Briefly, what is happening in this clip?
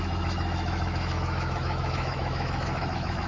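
Diesel pickup engine revving hard, its pitch climbing and dropping, as the truck drives through snow.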